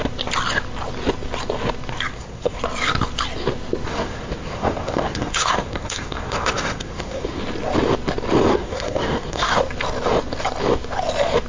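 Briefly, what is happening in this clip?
A person chewing powdery chunk ice: continuous irregular crunching, with a few louder, sharper cracks scattered through.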